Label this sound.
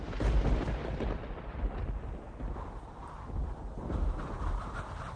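rumble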